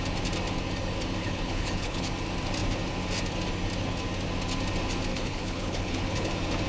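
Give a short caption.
John Deere 8320 tractor's six-cylinder diesel engine running steadily while pulling a disc harrow through a field, heard from inside the cab.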